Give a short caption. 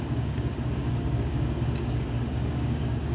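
A steady low machine hum, with scattered small clicks and squishes from fingers pulling apart roast lamb on a rice platter.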